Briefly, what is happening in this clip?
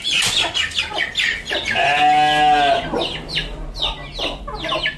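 Chickens clucking in short, repeated calls.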